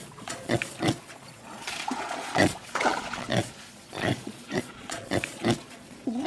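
Wild boar grunting: a run of short grunts, roughly two a second, with a brief rushing noise about one and a half seconds in.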